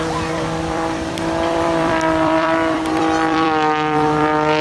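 Single-engine aerobatic propeller plane's engine and propeller droning steadily, the pitch dropping a little about three and a half seconds in.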